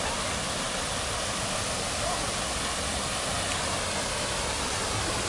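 Water spilling over a low concrete weir and crashing into the pool below: a steady, unbroken rush.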